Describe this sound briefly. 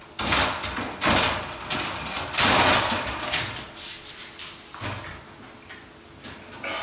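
Knocks, clicks and rattles of a shower enclosure's sliding door panels and frame being handled and fitted.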